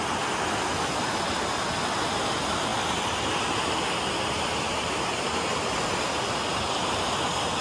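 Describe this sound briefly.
Waterfall, a steady rush of falling water with no break.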